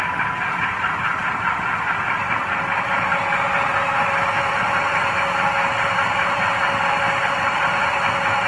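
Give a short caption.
Sound-equipped HO scale model of a GE Dash9-44CW diesel locomotive, its LokSound 5 decoder playing the engine and dynamic brake sound through the model's small speaker.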